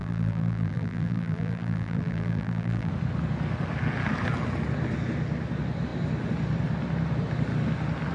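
City street traffic: cars driving past close by over a steady low rumble, with one nearer car swelling and passing about four and a half seconds in.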